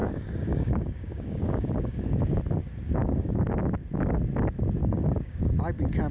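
Wind buffeting the phone's microphone, a loud uneven rumble that rises and falls.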